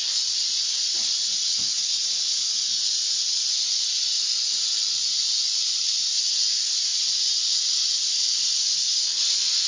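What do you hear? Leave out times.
Rattlesnake rattling its tail without pause, a steady high-pitched buzz.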